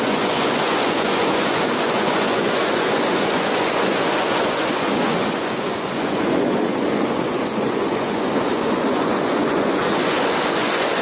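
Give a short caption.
Ocean surf breaking and washing up a sandy beach: a steady rushing wash that swells and eases a few times.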